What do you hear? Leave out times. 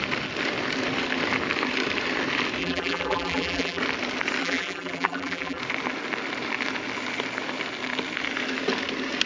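Mountain bike tyres rolling over a gravel and dirt road: a steady crackling crunch that runs on without a break.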